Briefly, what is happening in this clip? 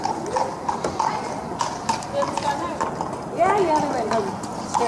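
A horse's hoofbeats on the sand surface of an indoor arena, an ongoing run of soft footfalls as it is ridden around the arena, with voices talking in the background.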